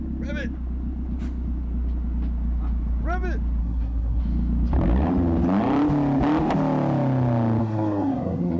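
Mazdaspeed3's turbocharged four-cylinder idling through its exhaust. About four and a half seconds in it is revved up sharply, then settles back toward idle over a few seconds.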